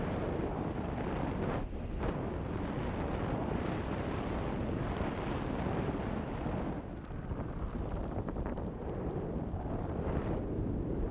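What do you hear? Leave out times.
Steady, loud wind rushing over the camera's microphone as a skydiver glides under an open parachute canopy.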